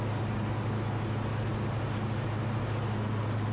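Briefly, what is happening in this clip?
Bizon Rekord combine harvester running steadily at high revs, diesel engine and threshing machinery turning together, to blow the harvest residue out of the machine.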